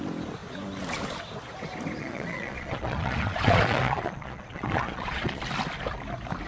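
Water splashing and sloshing as Australian pelicans dip and plunge their bills into the water to feed. The loudest splash comes about three and a half seconds in, as a bill goes under the surface, with smaller splashes about half a second in and near the end.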